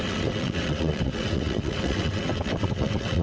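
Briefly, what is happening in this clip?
A vehicle's engine running steadily while driving, with road noise mixed in.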